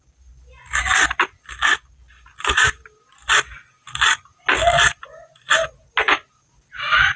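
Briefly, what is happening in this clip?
Kitchen knife chopping fresh coriander on a wooden chopping board.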